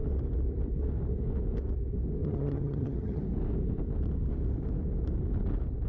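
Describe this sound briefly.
Wind rushing over the microphone of a GoPro mounted on a road bike's handlebars while riding at speed, a loud steady rumble mixed with tyre and road noise. Occasional light clicks and rattles from the bike over the road surface.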